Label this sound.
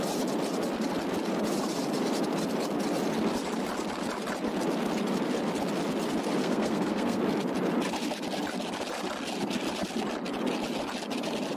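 wind noise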